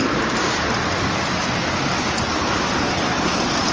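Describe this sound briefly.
A motor vehicle passing.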